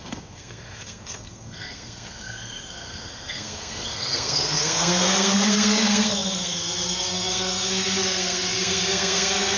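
Tarot 680 Pro hexacopter's electric motors and propellers spinning up. After a few faint clicks, a pitched buzz rises in pitch and loudness about three and a half to five and a half seconds in as it throttles up to lift off, dips slightly, then holds as a steady hovering drone.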